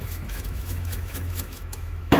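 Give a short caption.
Light metallic clicks and rattles of small terminal nuts and harness connectors being worked by hand on the rear terminal studs of an alternator.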